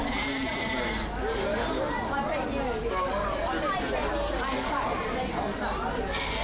Broad Oak, Heathfield, UK - Heathfield Show Sheep Tent
The Heathfield Show is held in this field at Tottingworth Farm, Broad Oak every year. This recording is in the Sheep Tent where sheep belonging to local sheep breeders and farmers are judged. Hand held Tascam DR-05 with wind muff.
27 May 2017, 13:15